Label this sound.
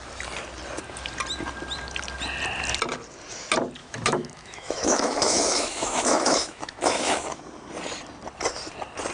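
eating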